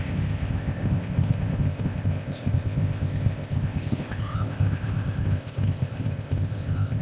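Large motorcycle engine idling with a rapid, even low pulse. Faint high chirps come and go over it.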